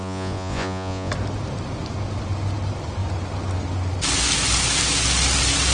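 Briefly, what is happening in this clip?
Chicken pieces frying in peanut oil in a nonstick pan.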